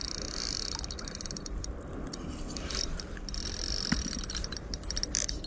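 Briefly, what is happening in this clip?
Spinning reel wound in spells while a hooked carp is played, its gears whirring with small ticking clicks. The drag is set loose so the fish can take line.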